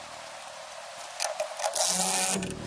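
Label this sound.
impact wrench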